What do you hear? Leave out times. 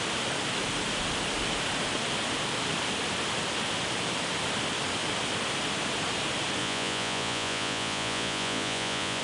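Waterfall pouring over a rock face and splashing down the rocky cascade below.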